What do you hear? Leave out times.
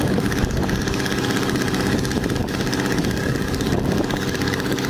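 Radio-controlled model airplane engine running steadily.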